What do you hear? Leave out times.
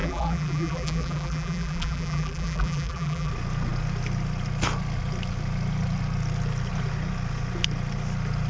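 Outboard motor on a small aluminium fishing boat running steadily under way, a constant low drone with water churning at the stern.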